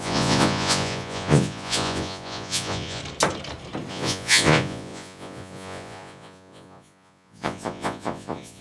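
Rustling and scattered knocks, then a quick run of sharp clicks and knocks about seven and a half seconds in, as a sliding wardrobe door is moved.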